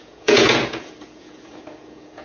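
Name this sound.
air filter housing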